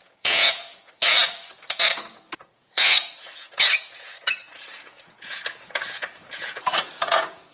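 Hand socket ratchet being swung back and forth on a bolt of the motorcycle's exhaust mounting, giving repeated short bursts of clicking, about one to two a second, that thin out in the second half.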